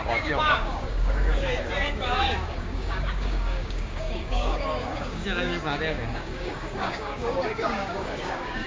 New Taipei City, Taiwan - Traditional markets
Xindian District, New Taipei City, Taiwan